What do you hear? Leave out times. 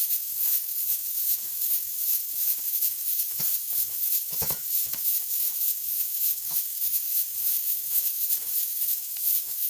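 Pressure cooker of peas letting off steam in quick, steady, rhythmic hissing puffs. Now and then a knife knocks on a plastic cutting board.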